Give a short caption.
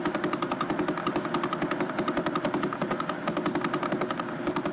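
Pulsar radio signals played as sound.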